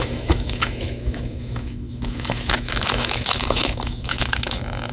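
A soft knock, then the foil wrapper of a trading-card pack crinkling and crackling as it is handled, densest and loudest from about two seconds in until near the end.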